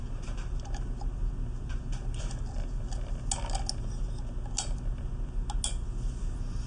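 Light metallic clicks and taps, with three sharper clicks about a second apart in the second half, as the check spring retainer is pressed down against its spring and seated in the brass body of a Watts 800M4 pressure vacuum breaker. A low steady hum runs underneath.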